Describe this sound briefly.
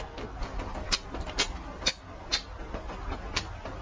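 Close-miked chewing of crispy fried chicken.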